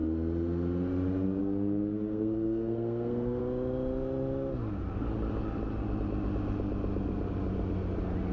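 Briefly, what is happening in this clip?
Kawasaki Z900 inline-four engine heard from the saddle, pulling up in pitch in several rising runs.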